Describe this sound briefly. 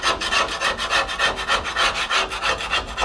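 A scraper being worked over the bus floor to lift old glue.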